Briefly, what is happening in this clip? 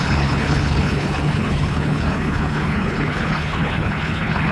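Diesel-electric road-switcher locomotive approaching slowly.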